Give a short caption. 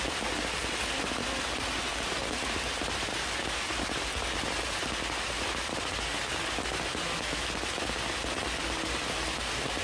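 Heavy rain falling steadily, with scattered individual drop hits.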